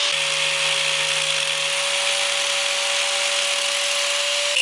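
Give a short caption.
Makita angle grinder with a cut-off disc cutting through leaf spring steel: a steady motor whine over a harsh grinding hiss, its pitch sagging and recovering as the disc bites under load. The sound breaks off and resumes abruptly several times.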